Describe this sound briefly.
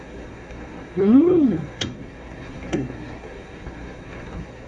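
Noodles and vegetables cooking in a wok with a steady low bubbling hiss. A wooden spatula and metal spoon stir and scrape through the food, with a few sharp clicks of the utensils against the pan.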